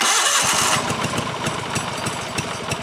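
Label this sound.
tractor engine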